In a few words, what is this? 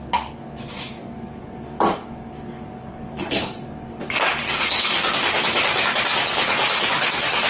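cocktail shaker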